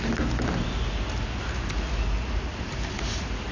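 Computer keyboard keys clicking as a word is typed: a handful of scattered keystrokes over a steady low room hum.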